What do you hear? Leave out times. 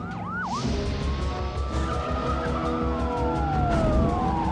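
Police car sirens in a chase.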